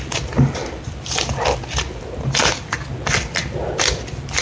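Purple butter slime being squeezed and pressed between the hands, giving faint, irregular clicks and sticky pops, the loudest at the very start and again about two and a half seconds in.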